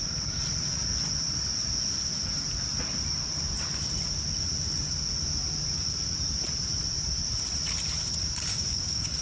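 Insects chirring in one steady, high-pitched drone, with a few faint clicks and a low thump near the end.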